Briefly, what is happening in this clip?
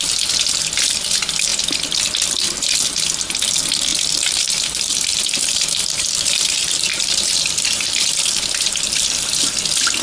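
Kitchen tap running steadily into a sink, the stream splashing over gloved hands and small brass parts held under it.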